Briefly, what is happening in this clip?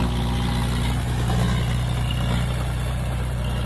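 Heavy construction machinery's diesel engine running steadily and loudly, with a few short clanks.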